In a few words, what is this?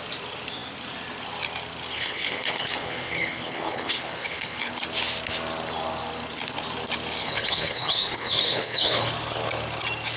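wood gouge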